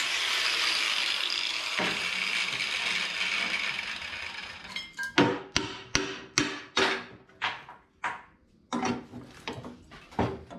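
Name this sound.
hammer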